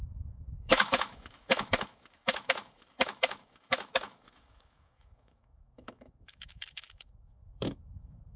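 Glock pistol fired in five quick pairs, ten shots in all, with about a fifth of a second between the two shots of each pair and under a second between pairs. Faint clicks follow, then a single knock near the end.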